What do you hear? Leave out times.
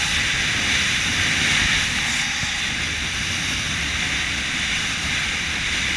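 Snowboard sliding and carving through snow, a steady rushing hiss mixed with wind buffeting the head-mounted camera's microphone.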